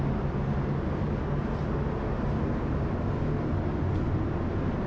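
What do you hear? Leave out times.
Steady machine drone: a low hum under an even hiss that does not change.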